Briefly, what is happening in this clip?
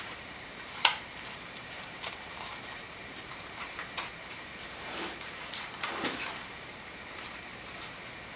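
Folded origami paper units of a modular kusudama rustling and crinkling as they are turned in the hands and tucked together. Scattered soft crackles, with a few sharper paper clicks.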